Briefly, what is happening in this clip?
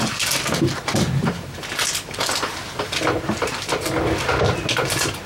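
Foil Pokémon booster pack being torn open and handled.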